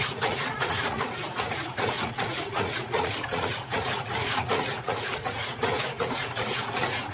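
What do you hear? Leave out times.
Wire balloon whisk beating a runny egg, oil and sugar batter in a plastic bowl, the wires scraping and rasping against the bowl in quick, even strokes as the sugar is whisked in to dissolve.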